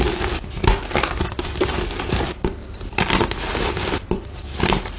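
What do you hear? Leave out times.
Hands squeezing and crushing blocks of dyed gym chalk, a dry crumbling crunch full of sharp crackles. It comes in repeated squeezes with short pauses between.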